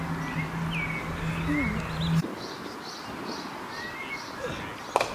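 Birds chirping over open-air ambience, with a steady low hum that cuts off abruptly about two seconds in. Near the end, a single sharp knock of a cricket bat hitting the ball.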